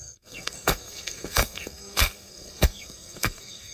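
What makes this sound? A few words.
chopping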